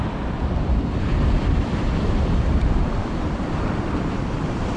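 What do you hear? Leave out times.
Waves breaking on the shore.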